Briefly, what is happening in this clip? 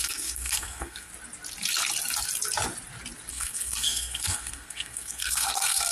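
Hands squeezing and kneading wet grated coconut in water, with irregular squelching and dripping as the coconut milk is wrung out.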